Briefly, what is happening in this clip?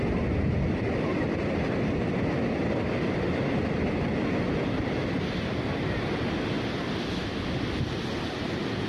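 Waterfall cascading over rocks.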